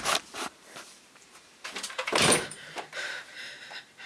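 Thuds and knocks from a scuffle: a body falling to the floor at the start, then one loud sudden thump about two and a half seconds in.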